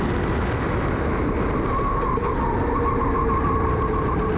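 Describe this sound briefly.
Racing kart at full race pace heard from the driver's helmet: the Sodi kart's engine climbs and falls in pitch as the driver accelerates out of and lifts for corners, over a constant rush of wind on the chin-mounted camera.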